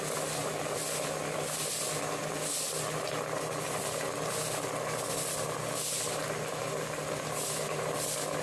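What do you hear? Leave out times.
Clay pot of fish simmering on a stove.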